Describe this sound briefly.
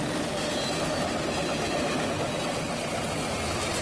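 Freight train of double-stack container cars rolling across an overhead railway bridge: a steady, loud rumble of wheels on rail.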